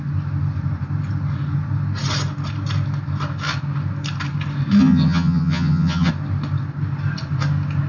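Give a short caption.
Close-up chewing of crisp shredded green papaya salad, many small crunching clicks as it is bitten and chewed, over a steady low hum.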